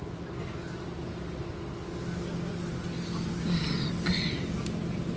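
City bus running, heard from inside the cabin: a steady low engine drone that grows a little louder about one and a half seconds in. Two short higher-pitched sounds come around three and a half seconds in.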